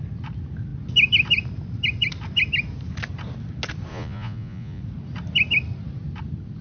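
Caged canary chirping in short quick clusters: three chirps a little after the start, two pairs soon after, and another pair later on. Faint ticks about once a second run underneath, with two sharper clicks near the middle.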